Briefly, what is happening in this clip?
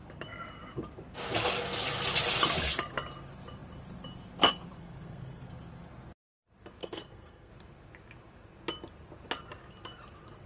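A metal spoon clinking against a ceramic bowl as fermented black beans are mashed and stirred in it.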